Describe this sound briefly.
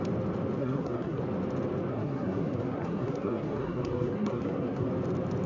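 Steady cabin noise of a Chevrolet Spark cruising on a highway: tyre and wind noise with the engine's drone underneath.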